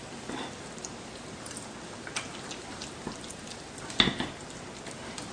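A spatula stirring thick, wet fritter batter in a bowl: soft scraping and small clicks, with one louder knock against the bowl about three and a half seconds in, over a faint steady hiss.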